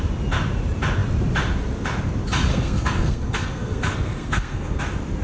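Footsteps crunching on sand and scattered wood scraps, a regular beat of about three a second, over a steady low rumble of wind on the microphone.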